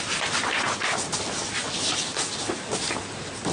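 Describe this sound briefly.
Paper handling: a cross-stitch chart booklet's pages being turned and a sheet lifted, giving a string of short rustles and crackles.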